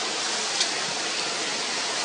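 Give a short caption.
Steady outdoor background hiss.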